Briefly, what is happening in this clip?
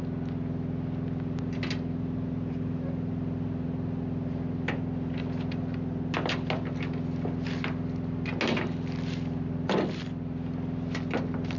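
A diesel engine on a semi truck idling steadily, with sharp knocks and clatters of gear being handled on the flatbed trailer's deck.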